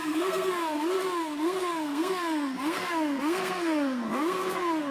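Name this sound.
motorcycle engine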